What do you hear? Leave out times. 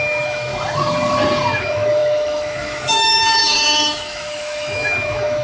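Woodmaster WM-NC600 CNC dovetail-joint machine at work: its router spindles give a steady whine.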